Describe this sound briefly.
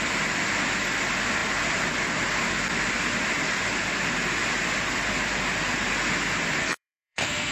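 Mineral processing plant machinery running, vibrating screens among it: a steady, loud hiss and drone.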